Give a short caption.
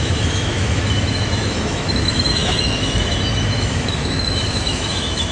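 Amtrak Auto Train's bilevel Superliner passenger cars rolling past with a steady low rumble.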